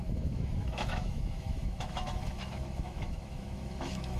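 Diesel engine of a JCB 3DX backhoe loader running steadily while it works its bucket, alongside an idling John Deere tractor, with a constant low drone. A few short noisy bursts come about one, two and four seconds in.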